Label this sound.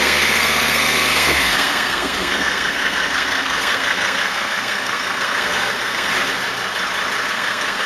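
van engine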